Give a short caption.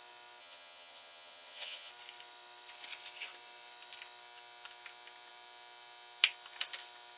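Steady electrical mains hum with a few scattered clicks and taps.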